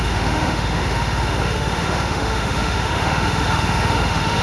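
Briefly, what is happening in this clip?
Kubota DC-93 combine harvester's diesel engine running steadily as the machine travels on its rubber tracks: an even low rumble with a faint steady whine above it.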